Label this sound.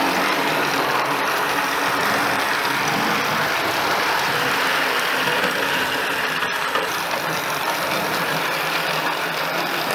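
model train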